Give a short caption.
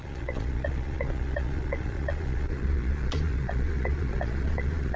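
Inside a car cabin with a steady low hum.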